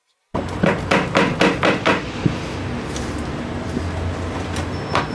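Sharp knocks of the filled plastic pipe soap molds being handled on a stone countertop: a quick run of about six, some four a second, starting about half a second in, then two more near the end.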